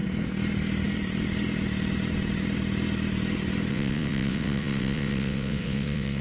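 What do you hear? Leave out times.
BMW S1000RR inline-four superbike exhausts.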